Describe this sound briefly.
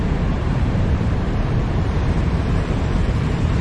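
Steady rushing of a tall waterfall, about 150 ft high, cascading down rock ledges onto boulders.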